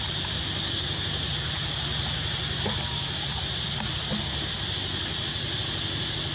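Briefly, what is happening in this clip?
Steady, unbroken chorus of insects in the forest, a high hiss that does not change, with a few faint ticks.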